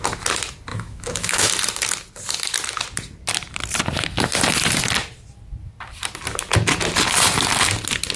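Clear plastic wrapping being handled and pulled off a new e-reader and its box, crinkling in irregular bursts, with a pause of about a second a little past the middle.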